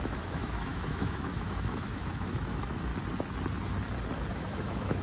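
Steady rain falling on a wet street and pavement, heard from under an umbrella.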